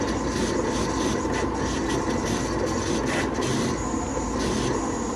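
Mimaki CG60SL vinyl cutting plotter running a test cut: its motors whir steadily as the cutting head travels across the vinyl, with a thin high whine joining in about four seconds in.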